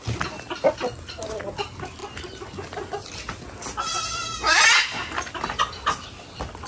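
Farmyard animals calling: chickens clucking and a goat bleating in short calls, with one loud, sharp squawk about four and a half seconds in.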